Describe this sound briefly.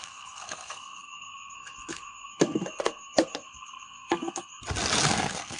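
Plastic bag of sodium metabisulfite (SMB) crystals crinkling and rustling while the crystals are scooped out with a plastic spoon and tipped into a plastic cup.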